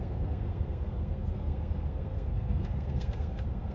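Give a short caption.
Truck cab interior while driving: steady low engine and road rumble.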